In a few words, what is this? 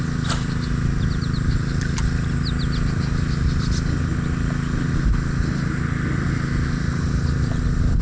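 boat motor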